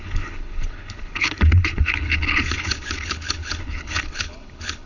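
Quick footsteps on dry, stony ground and branches scraping past as a person runs and scrambles up a scrubby slope, with a heavy thud about one and a half seconds in. A low rumble of wind and movement sits under it.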